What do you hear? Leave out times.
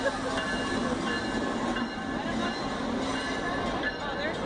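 Amtrak's Siemens ACS-64 electric locomotive and its stainless-steel passenger car rolling slowly past at close range, a steady rumble of the moving train with a thin, steady high-pitched squeal over it, and crowd chatter around.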